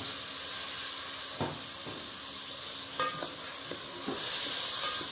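Raw chicken pieces dropped into hot oil and sliced onions, setting off a loud, steady sizzle that starts suddenly. A wooden spoon stirs the meat and onions against the metal pot, with a few sharp knocks.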